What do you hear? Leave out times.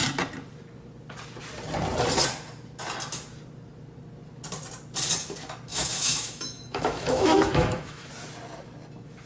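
A metal slotted spatula scraping and clinking against a glass baking dish in several bursts as enchiladas are lifted out. Later come single sharp clicks.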